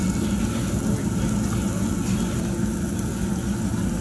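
Steady low rumbling background noise with no distinct events, typical of a busy restaurant room.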